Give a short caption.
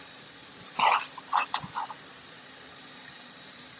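A steady, finely pulsing high-pitched insect buzz.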